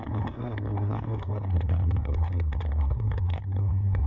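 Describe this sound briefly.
Onboard off-road vehicle engine running steadily at speed on sand.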